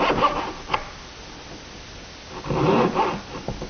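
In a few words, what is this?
coping saw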